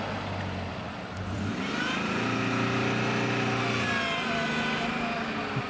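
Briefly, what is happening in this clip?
Toyota 4Runner's engine revving hard while the truck pushes through deep snow, its pitch rising and falling with the throttle.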